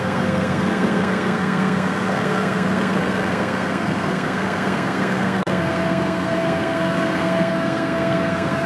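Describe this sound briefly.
Ferry boat's engine running steadily under way, heard from on board as a constant hum of several tones.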